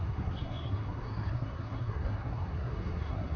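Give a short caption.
Busy motorcycle traffic heard from the back of a moving motorcycle taxi: the small engines of the taxi and the many motorcycles around it running, making a steady low rumble.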